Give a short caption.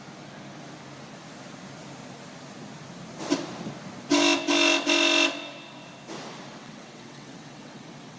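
Car horn wired into the brake-light circuit, sounding in short loud blasts each time the brakes are applied.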